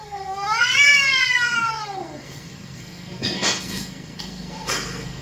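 Cat caterwauling in a standoff with another cat: one long drawn-out yowl of about three seconds that rises and then falls in pitch, a threat call before a fight. Two short sharp clicks follow.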